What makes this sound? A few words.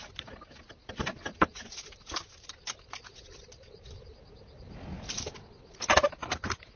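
vehicle horn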